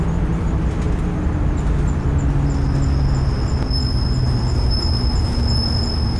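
Night insects singing: a faint, rapidly repeated high chirping throughout, joined about two and a half seconds in by a steady high-pitched trill that stops shortly before the end. Under them, a low rumble of traffic, with an engine hum slowly falling in pitch as a vehicle passes.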